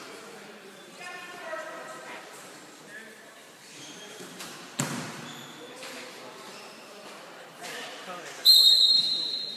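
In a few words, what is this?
whistle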